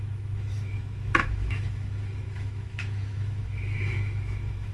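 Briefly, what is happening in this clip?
A metal spoon and a plastic mixing bowl being handled: a few light clicks and knocks.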